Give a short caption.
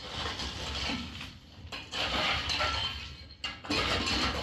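Steel shovel and hoe scraping and chopping into dry, gravelly soil in irregular, overlapping strokes as an earthen floor is dug loose and levelled.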